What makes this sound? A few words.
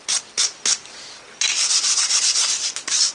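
wire brush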